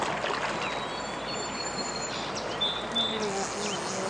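Steady rush of creek water with songbirds whistling and chirping over it, the bird notes clearest from about a second in; a few soft clicks at the start.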